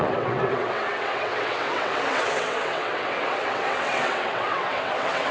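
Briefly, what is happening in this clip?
A field of IMCA Modified dirt-track race cars with V8 engines running hard around the track. Their engines rise and fall in pitch as the cars pass one after another, and the sound is loud and continuous.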